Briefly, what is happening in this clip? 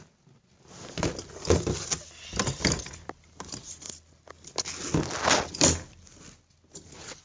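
Close, irregular knocks, scrapes and rustling as a plastic storage bin and toys are handled right by the microphone.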